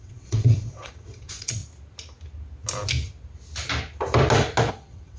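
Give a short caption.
Plastic hair-dryer parts and small tools handled on a wooden table.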